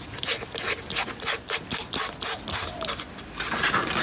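LED bulb's metal screw base being turned into a plastic lamp holder: a run of short, irregular clicks and scrapes from the threads and plastic housings rubbing, with one sharper knock near the end.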